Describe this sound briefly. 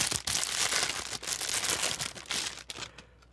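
Clear plastic bubble-wrap sleeve crinkling and crackling as a camera lens is pulled out of it by hand.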